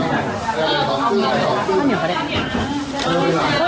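Group chatter: several people talking at once in Thai.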